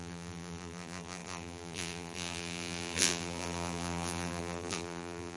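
Light metallic clinks of a motorcycle front-wheel axle, spacer sleeve and rod being handled, with one sharp clink about two and a half seconds in, over a low steady background hum.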